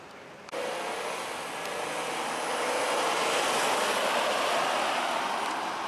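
Police patrol SUV driving past: engine and tyre noise that starts abruptly about half a second in, swells to its loudest around three and a half seconds in, then fades as it moves away.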